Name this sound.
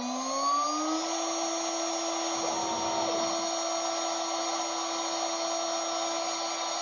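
CNC spindle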